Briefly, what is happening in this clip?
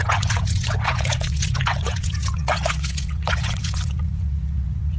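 A metal shovel scraping and patting soil with scattered clicks.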